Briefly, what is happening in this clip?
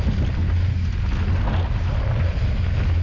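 Mountain bike riding downhill: a steady, heavy wind rumble on the bike-mounted camera's microphone, with the tyres rolling and the bike rattling and clicking over bumps.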